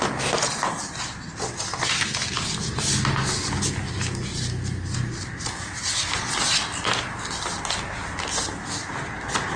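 A sheet of paper rustling and crackling as hands fold, crease and turn it, with irregular sharp crinkles.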